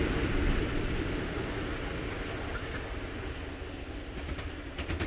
Train Passing By Medium Fast Speed L to R Night Amb
Multiple takes of a train passing by.
Locomotive, Railway, Field-Recording